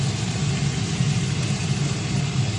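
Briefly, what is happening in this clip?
A steady low hum with a hiss over it, like a motor running without change.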